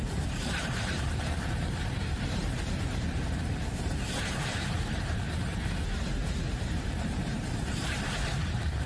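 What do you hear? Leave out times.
Space sound presented as the sound of Triton, Neptune's moon.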